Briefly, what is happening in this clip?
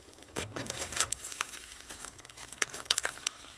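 Hands squeezing, pressing and stretching glossy slime.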